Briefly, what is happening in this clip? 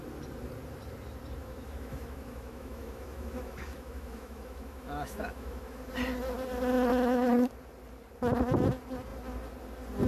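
Honeybees buzzing around an open hive.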